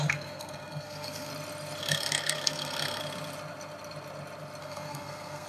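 Record CL1 lathe switched on with a click and its electric motor running with a steady hum. About one and a half seconds in, a scratchy scraping lasts for a second and a half.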